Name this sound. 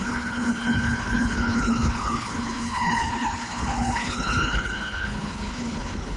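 siren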